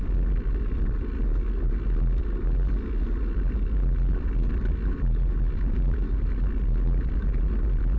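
Steady, very loud wind buffeting and rumble on a moving action camera's microphone, with the crunch of travel over a gravel track.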